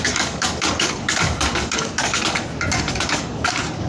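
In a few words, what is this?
taps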